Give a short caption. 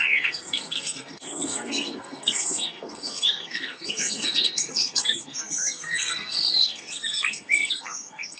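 Small songbirds chirping and twittering in a dense, continuous chorus of quick high-pitched notes, with a faint low hum underneath.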